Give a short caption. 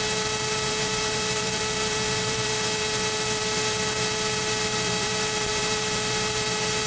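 Cirrus SR22's six-cylinder piston engine and propeller running at low taxi power: a steady drone over heavy hiss.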